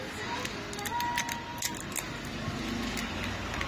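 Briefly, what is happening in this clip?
Small clicks and plastic rustling as a phone battery is handled and lifted in its plastic frame.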